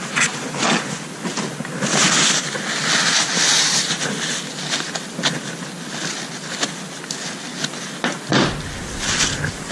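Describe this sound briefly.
Paper towel rustling as the enamel-stripped leads of a brushless motor are wiped clean of residual chemical, with scattered small clicks and knocks from handling.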